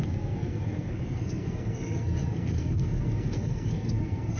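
Steady low rumble of a car being driven, engine and tyre noise together.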